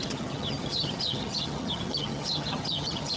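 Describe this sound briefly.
Wild birds chirping: many short, high calls repeating densely throughout.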